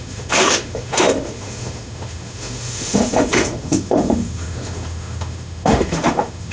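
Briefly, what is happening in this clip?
Hands working a chopper's seat mount: small metal clicks and taps as the fastener is undone and redone, with a handful of sharp knocks and a short scraping stretch as one seat is lifted off the frame and another set on.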